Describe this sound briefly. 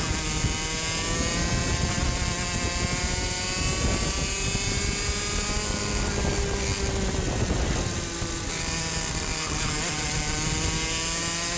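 High-revving two-stroke racing kart engine heard onboard, running at around 9,000 to 11,000 rpm. Its pitch climbs on each straight and drops back as the driver lifts and brakes for the corners, several times over.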